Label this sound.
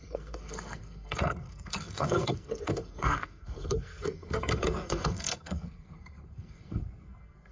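clicks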